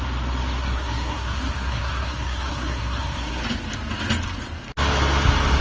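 Kubota M6040SU tractor's four-cylinder diesel running steadily under load while pulling a plow across a field, heard from a distance. About five seconds in the sound cuts and comes back louder and closer.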